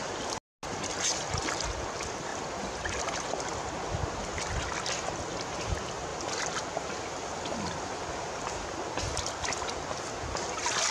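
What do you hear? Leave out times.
Shallow river water running over stones, with splashing and sloshing as a basket of water snakes is rinsed and carried through the water.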